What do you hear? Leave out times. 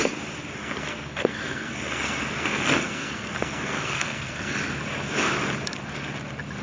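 Nylon parachute canopy rustling in a series of swishes as it is gathered up in the arms, over steady wind noise on the microphone.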